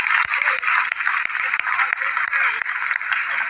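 Audience applauding: a dense, steady spatter of claps that runs on until the next speaker begins.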